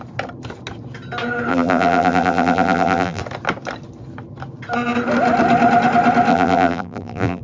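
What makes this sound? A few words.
sewing machine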